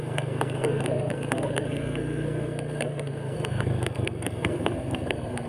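Small motorcycle engine running while riding over a rough, stony dirt track, with many quick clicks and rattles over the bumps. The engine note drops a little about two-thirds of the way in.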